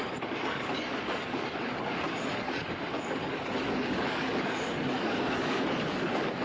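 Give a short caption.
Train running along the track.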